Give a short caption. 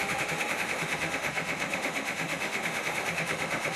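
Multi-needle embroidery machine stitching out a freestanding lace design, a steady rapid clatter of even needle strokes.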